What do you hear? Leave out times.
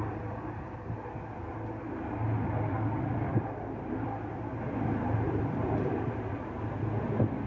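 Helicopter flying low overhead: a steady low drone that swells and fades in loudness.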